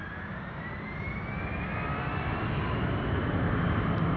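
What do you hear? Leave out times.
Boeing 737-500's CFM56 jet engines running loud and steady.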